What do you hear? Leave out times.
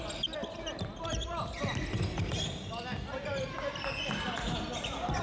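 Court sound of a youth basketball game in a gym: a basketball bouncing on the hardwood floor, with shoes squeaking and players calling out.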